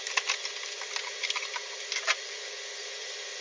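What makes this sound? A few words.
handling noise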